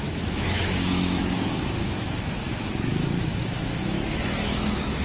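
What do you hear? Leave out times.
Busy road traffic of cars and motor scooters passing close by: a steady low engine hum, with tyre and engine noise swelling several times as vehicles go past.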